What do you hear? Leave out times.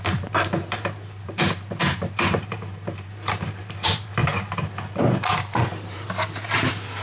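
Irregular small plastic clicks and knocks as an RJ45 tester lead is moved between Cat6 keystone modules on a metal faceplate, the plug clicking in and the faceplate being handled.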